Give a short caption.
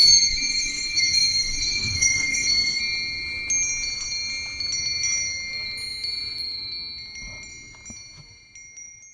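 A set of Japanese metal and stone wind chimes (furin), including Myochin hibashi iron rods, Nambu cast-iron bells, Nousaku brass bells and a sanukite chime, ringing together in the wind.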